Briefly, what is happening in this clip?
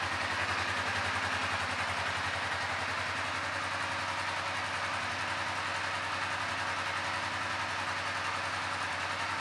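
2009 Kawasaki Vulcan 500 LTD's 498 cc parallel-twin engine idling steadily.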